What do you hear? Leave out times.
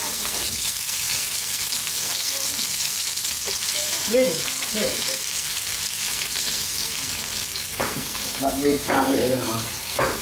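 Greens sizzling in a hot steel wok as they are stir-fried, with a metal spatula scraping and knocking against the pan again and again over a steady frying hiss.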